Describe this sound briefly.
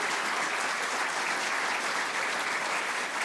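Congregation applauding, a steady sound of many hands clapping.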